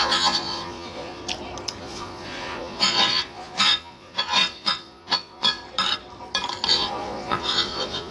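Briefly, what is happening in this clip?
Metal spoon and fork scraping and clinking against a plate while scooping up rice, in irregular sharp clinks and scrapes.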